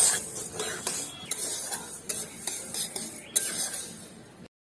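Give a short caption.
Metal spatula scraping and stirring dry split moong dal as it roasts in a dry iron kadai, in short strokes.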